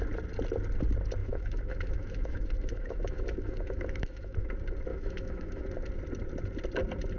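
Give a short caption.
Underwater sound through a waterproof camera housing.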